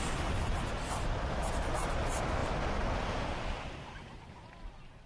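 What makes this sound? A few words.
ocean waves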